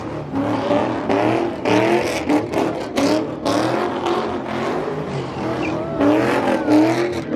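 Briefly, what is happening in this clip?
Car engine revving up and down again and again as the car spins donuts, its rear tyres spinning and screeching in a cloud of smoke.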